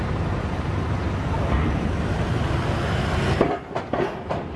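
Steady rumble of vehicle engines. About three and a half seconds in, a few sharp clanks follow as an SUV's tyres roll over the joints of a steel loading ramp.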